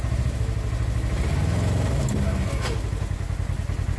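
Side-by-side UTV engine running steadily as it drives along a dirt trail, picking up a little about halfway through and easing off again, with a few light rattles.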